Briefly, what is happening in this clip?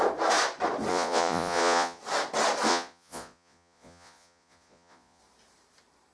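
Rubbing a large painting's surface by hand.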